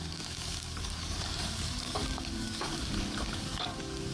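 Lamb loin chops sizzling over hot charcoal on a kettle grill grate, with a few sharp clicks of metal tongs against the grate and chops as they are turned.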